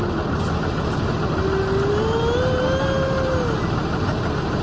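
School bus engine idling with a steady low rumble while the wheelchair lift platform lowers. About one and a half seconds in, a wavering tone rises and then falls for about two seconds.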